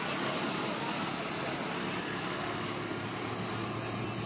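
Vehicle engines running, a loud steady din with a low hum underneath.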